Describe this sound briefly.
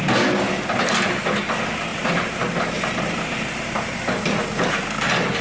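John Deere backhoe engine running steadily at idle.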